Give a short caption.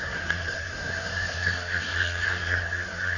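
Steady mechanical hum of a chairlift ride, a constant drone with a high whine above it.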